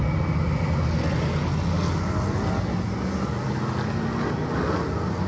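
V8 Hotstox stock car engine running loud and steady.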